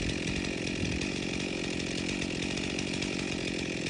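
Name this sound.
chainsaw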